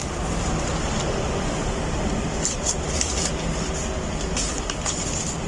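Newspaper being handled, a few brief, faint paper rustles and crackles over a steady low background hum.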